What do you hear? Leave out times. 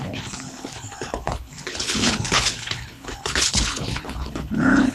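Toy poodle puppies play-fighting, with irregular scuffling and rustling on fleece dog beds and a wooden floor, and some panting.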